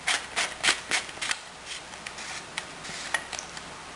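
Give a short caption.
Plastic end cap of a TL-122 flashlight being twisted back onto its threaded body by hand.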